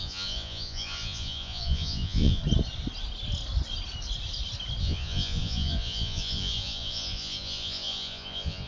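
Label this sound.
birds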